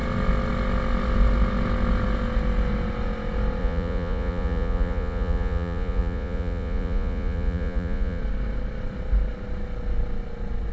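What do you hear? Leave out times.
Motorcycle engine running while riding.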